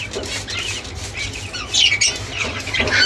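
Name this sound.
pet bird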